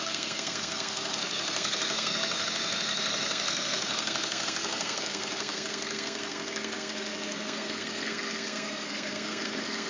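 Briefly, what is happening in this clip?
BMW M52B28 2.8-litre straight-six idling with a ticking noise; the uploader traced the ticking, with lost power and harder starting, to a failing camshaft position sensor.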